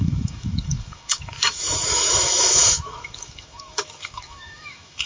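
Food being handled on a plate of grilled squid: soft thumps, a few light clicks of a metal spoon against the sauce bowl, and about a second of rustling, scraping noise as squid is torn and dipped in chili sauce.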